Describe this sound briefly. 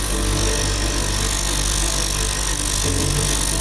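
Electric leather edge-finishing machine running, its spinning wheel working the edge of a leather strap.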